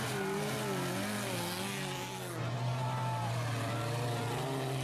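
Autocross cars' engines revving hard on a dirt track, several engine notes rising and falling as the cars accelerate and corner. About halfway through, one engine settles into a steady note.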